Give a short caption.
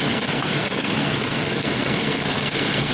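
Lobster halves and sliced zucchini sizzling on a hot barbecue plate.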